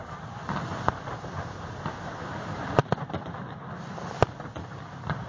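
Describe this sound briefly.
Fireworks display.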